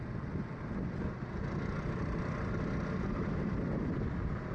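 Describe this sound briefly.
Wind buffeting the microphone, a loud rumbling rush that surges and dips a few times.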